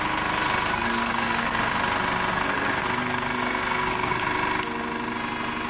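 Four-wheel-drive engine idling steadily.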